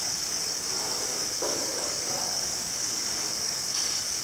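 A steady high-pitched hiss, with a brief fainter sound about one and a half seconds in and a sharp click near the end.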